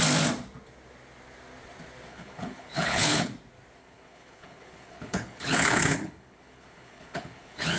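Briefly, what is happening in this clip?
Cordless drill running in five short bursts, turning bolts into the side wall of a pickup's bed.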